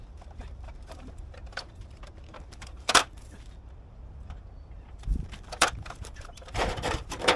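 Aluminium stepladder being handled and moved, with metal clanks and knocks that are loudest near the end, and a single sharp knock about two and a half seconds in, over a steady low rumble.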